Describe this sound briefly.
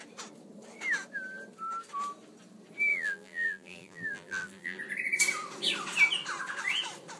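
A caged songbird sings a long run of short, clear whistled notes that slide up or down, some repeated in quick series.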